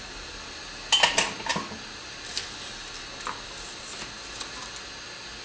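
Small metal tools clicking and tapping on a phone's circuit board during hot air rework: a quick cluster of sharp clicks about half a second in, then a few lighter ticks, over a faint steady hiss.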